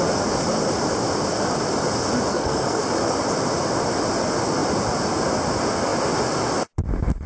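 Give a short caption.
Steady rush of whitewater rapids on the Merced River.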